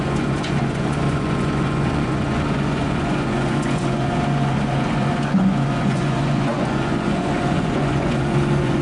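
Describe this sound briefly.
Volvo mini excavator's diesel engine running steadily under working load while its bucket digs and scrapes through soil and broken concrete rubble, with scattered crunches and knocks of rock against steel.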